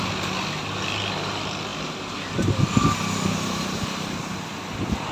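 Steady low engine hum, with a few low thumps about two and a half seconds in.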